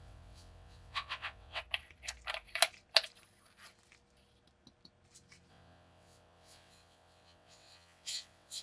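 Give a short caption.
Quick hand strokes scraping on cast metal, smoothing casting marks.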